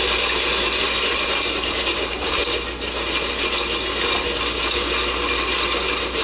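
Hot oil sizzling in a metal pot of popcorn kernels as it is shaken over an electric burner, with a few sharp pops of kernels bursting, the loudest about two and a half seconds in.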